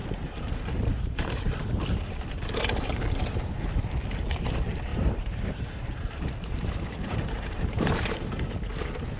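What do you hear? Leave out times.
Wind buffeting the microphone over the steady rumble of knobby tyres rolling on a dirt trail as a Polygon Premium hardtail mountain bike is ridden at speed, with frequent sharp clicks, knocks and rattles from the bike over bumps and roots.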